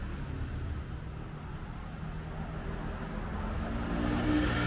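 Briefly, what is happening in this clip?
Motor vehicle engine passing over a steady traffic rumble.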